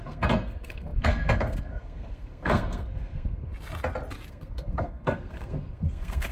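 Steel trailer-hitch hardware being handled: a series of sharp metal clanks and clinks, about eight spread unevenly over the span, as parts of a weight-distribution hitch are knocked and set in place.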